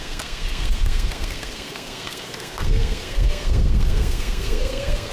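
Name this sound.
footsteps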